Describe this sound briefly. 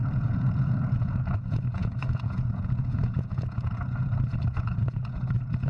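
Steady low rumble of wind and knobby tyres on a dirt trail, heard through a bike-mounted action camera while riding a mountain bike.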